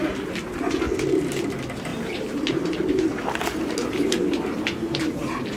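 Pigeons cooing: a low, wavering call that goes on without a break, with a few faint clicks here and there.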